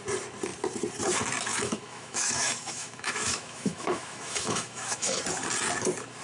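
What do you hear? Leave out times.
Cardboard of a diaper box scraping, rubbing and knocking irregularly as a baby sitting in it grabs and pushes at its edges and flaps.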